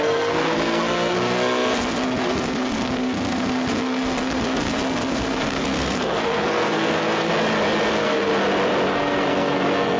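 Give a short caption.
Triumph Tiger 1200's three-cylinder engine under way, its pitch climbing under acceleration and dropping at gear changes and when slowing for corners.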